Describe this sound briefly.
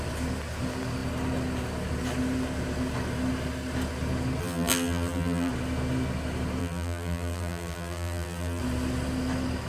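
Aircraft tow tractor's engine running steadily as it pulls a cradle-mounted jet engine off a trailer, its note swelling and easing a little with the load.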